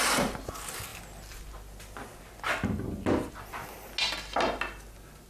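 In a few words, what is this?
hand plane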